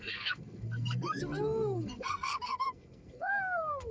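Inside a Jeep cabin, people let out several drawn-out, wavering cries and squeals one after another, with a low engine hum coming up briefly about a second in.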